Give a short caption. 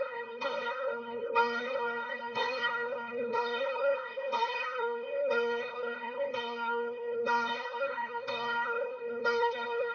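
A swinging church bell ringing alone: a 350 kg, 85 cm bell cast by Rudolf Perner of Passau in 2009, tuned to b' (B-flat). Its clapper strikes at a steady, even pace, and the deep hum of each stroke rings on under the next.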